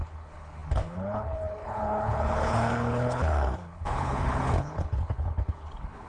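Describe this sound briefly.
Exhaust of a 2019 Audi RS5 Sportback's twin-turbo 2.9-litre V6, heard at the tailpipe while the car accelerates. The engine note climbs in pitch several times and drops back sharply at each quick gear change, with small pops and crackles in it.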